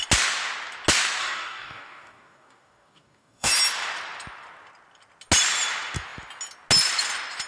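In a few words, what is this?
gunshots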